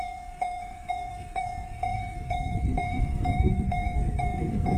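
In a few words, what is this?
level crossing alarm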